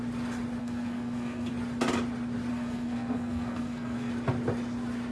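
Sliced bell peppers dropped into a hot frying pan of beef, sizzling over a steady low hum. There is a sharp clack about two seconds in and a few lighter knocks later.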